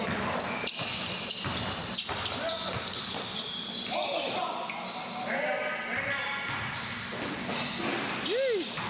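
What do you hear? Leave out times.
Basketball game in a large gym: a ball bouncing on the court amid players' shouts and calls.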